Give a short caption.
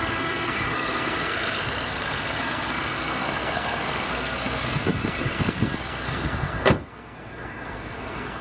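BMW S54 inline-six idling steadily with the hood open, several steady tones over the idle.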